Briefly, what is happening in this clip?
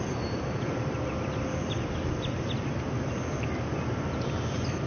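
Wetland ambience: a steady background hiss and low rumble.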